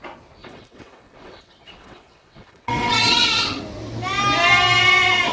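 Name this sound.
sheep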